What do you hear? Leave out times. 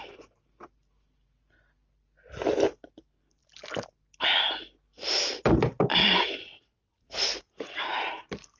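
A person eating close to the microphone: irregular crunching and chewing, in clusters with short pauses.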